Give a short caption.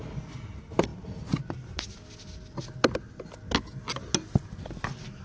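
Irregular sharp clicks and knocks, about a dozen, from a screwdriver and a plastic wiring connector being handled against a Mazda 5's plastic heater housing under the dashboard, over a low rumble.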